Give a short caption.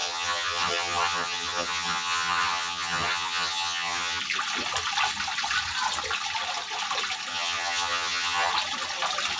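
Stone water-wall fountain of a small garden pond, water running down the ridged panel and spilling from spouts into the pool below, a steady splashing trickle.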